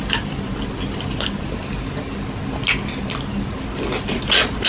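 Close-up eating sounds of biting into butter-sauce-coated seafood: a few soft mouth clicks, then two louder, wet bites near the end.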